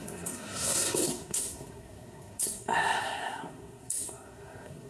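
Slurping and chewing instant noodles off a spoon, with a few light clicks of the spoon against the bowl.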